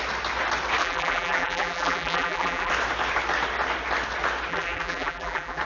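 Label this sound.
applause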